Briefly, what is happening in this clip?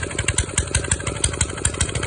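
Diesel engine idling after a cold start, running on through its warm-up with an even, sharp knocking clatter.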